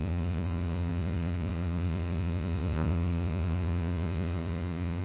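Boat engine running steadily with a low rumble.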